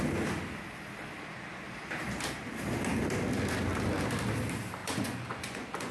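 Low rumbling with scattered clicks in two swells, one at the start and a longer one from about three to four and a half seconds in: handling and movement noise.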